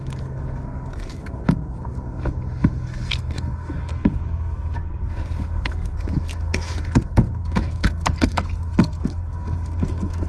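Clicks and knocks of hands working at a plastic livestock waterer, thickest about six to nine seconds in, over a steady low hum; the hum stops at a cut near the end.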